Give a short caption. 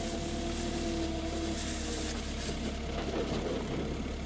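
Wood chips pouring from a wheel loader's bucket into a pickup bed, heard from inside the truck's cab, over an engine running steadily.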